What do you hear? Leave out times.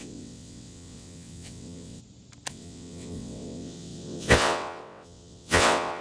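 Charter Arms Bulldog .44 Special five-shot revolver being loaded, with scattered light metallic clicks of cartridges going into the open cylinder.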